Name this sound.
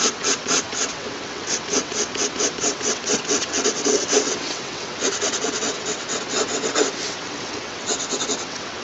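pencil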